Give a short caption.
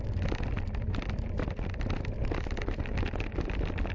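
Steady wind buffeting on a bike-mounted camera's microphone, with the continual rattle and knocks of a mountain bike ridden over rough trail.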